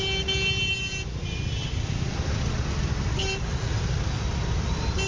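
Horns honking in a dense traffic jam over the steady low rumble of idling motorbike, scooter and auto-rickshaw engines. There is a quick run of short honks in the first second or so, then single honks about three and a half seconds in and again near the end.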